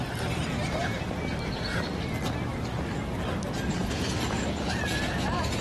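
Outdoor background of distant voices over a low steady rumble, with a string of short sharp clicks throughout.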